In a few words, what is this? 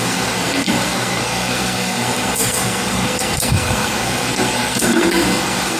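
screwdriver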